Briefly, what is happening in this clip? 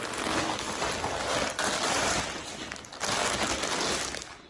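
Thin plastic mailer bag crinkling and rustling unevenly as it is cut open with scissors and the contents are pulled out.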